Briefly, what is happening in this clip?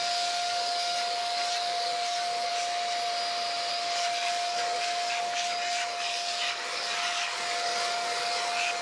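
Brigii M1 handheld mini vacuum cleaner running through its flexible extension hose while vacuuming dust off a desk.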